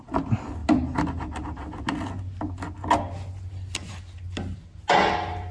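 Small metal clicks as snap ring pliers work a snap ring off a Honda HRX217 mower's rear-wheel drive-gear shaft, then rubbing as a rag wipes around the gear. About four and a half seconds in comes one sharp metal clank with a brief ring.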